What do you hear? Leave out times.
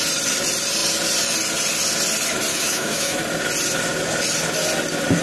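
A motor runs steadily throughout, an even hum under a high hiss.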